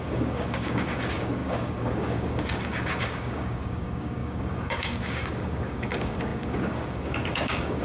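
A spatula scraping and tapping as chemical crystals are scooped into a crucible: faint scratches and light ticks, with a sharper click about four and a half seconds in and a few quick clicks near the end.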